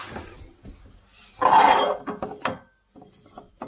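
Handling noise from a hand over the camera: rubbing and knocking on the body, with one loud scrape about one and a half seconds in and a few sharp clicks around it.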